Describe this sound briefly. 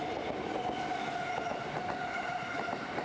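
Seibu 101-series-family electric train passing close by, a steady whine over loud running noise from the wheels on the rails.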